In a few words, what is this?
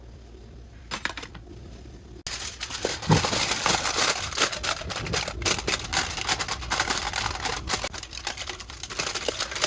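food mixing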